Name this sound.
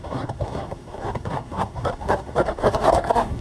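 paintbrush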